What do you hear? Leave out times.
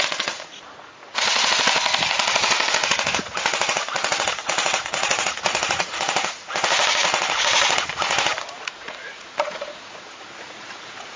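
M16-style airsoft rifle firing.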